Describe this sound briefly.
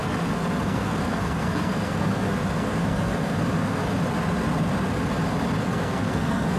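Hwacheon Hi-M G1 vertical machining center rough-milling graphite with a 10 mm radius end mill, its spindle at 8,000 rpm.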